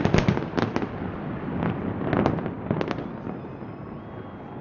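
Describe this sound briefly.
Aerial fireworks display.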